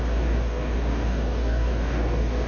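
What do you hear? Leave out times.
Steady low hum with an even hiss, the background noise of the recording.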